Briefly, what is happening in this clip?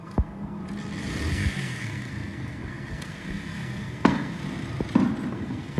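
Manual hedge shears clipping a leafy topiary shrub.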